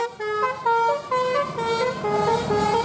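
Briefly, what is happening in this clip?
Tour bus telolet horn, a set of roof-mounted air-horn trumpets sounded in quick sequence, playing a fast tune of short notes that step up and down in pitch.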